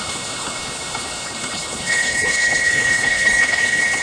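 Narrow-gauge steam locomotive's whistle giving one long, steady two-tone blast, starting about halfway through, over a steady hiss.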